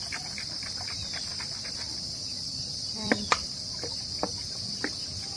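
Steady high-pitched drone of insects shrilling in the garden. Over it come a few short clicks from the plastic hand-pump sprayer being handled, the loudest two a little past halfway.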